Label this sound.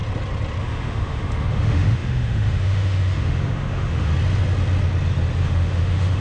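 car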